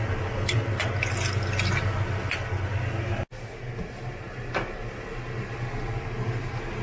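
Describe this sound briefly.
Loquat compote syrup being poured from a pot into a glass jar: liquid pouring and dripping, with scattered small clicks and splashes, over a steady low hum.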